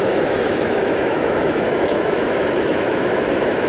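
Steady rushing roar of river water pouring through three open dam gates, with one sharp click about two seconds in.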